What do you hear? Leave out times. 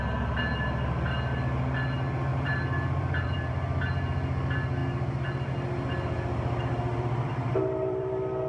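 Amtrak F59PHI diesel locomotive running close by and pulling out, its engine drone rising in pitch as it throttles up.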